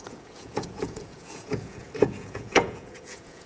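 Brake caliper being slid over new rear brake pads: a handful of light metallic clicks and knocks at irregular spacing, with some scraping, a few of them ringing briefly.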